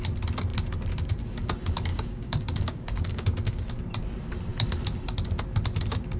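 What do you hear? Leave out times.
Typing on a computer keyboard: irregular runs of key clicks with short pauses, over a faint steady hum.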